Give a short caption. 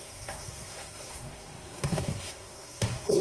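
Dishes being washed by hand at a stainless steel kitchen sink: tap water running and splashing, with irregular clanks of metal bowls and pots against the sink.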